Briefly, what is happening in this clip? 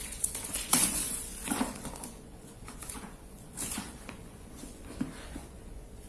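Hands handling a cardboard gimbal box and its plastic wrapping.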